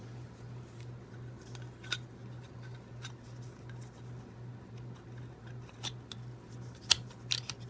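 Hot Wheels Rear Loader Beach Bomb toy car parts, the plastic interior and window and the die-cast body, clicking and tapping as they are fitted together by hand. There are about half a dozen short, sharp clicks, the loudest about six and a half seconds in, over a steady low hum.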